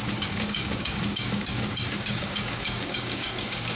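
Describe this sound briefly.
Homemade magnet-driven flywheel machine running under its small 24 V DC electric motor: a steady low hum with continuous rhythmic clicking from the spinning crank and magnet assemblies.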